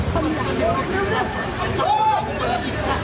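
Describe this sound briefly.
A crowd of young men talking and calling out over one another, with street traffic and a vehicle engine running underneath.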